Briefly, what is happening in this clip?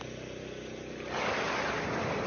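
Humpback whale breaking the surface right beside a boat.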